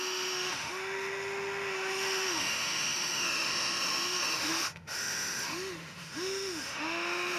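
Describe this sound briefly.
Electric gear motors of a Huina remote-control excavator whining as the boom, arm and bucket move.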